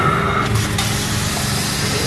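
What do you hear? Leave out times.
Carpet steam-cleaning (hot-water extraction) wand drawn across carpet in repeated strokes.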